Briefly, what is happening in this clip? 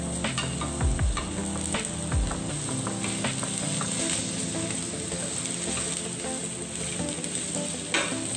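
Sliced onion sizzling as it sautés in hot olive oil in a nonstick frying pan, stirred with a spatula that scrapes and taps against the pan now and then.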